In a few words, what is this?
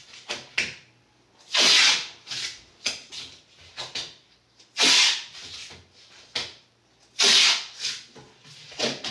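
masking tape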